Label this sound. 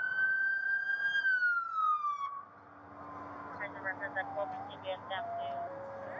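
siren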